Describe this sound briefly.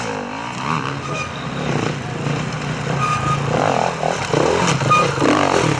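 Enduro dirt bike engines revving, the pitch climbing and dropping over and over as the throttle is opened and shut, with a run of sharp bursts of revs later on.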